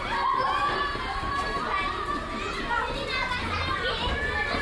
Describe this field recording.
schüler auf pausenhof und in den schulgängen, project: : resonanzen - neanderland - social ambiences/ listen to the people - in & outdoor nearfield recordings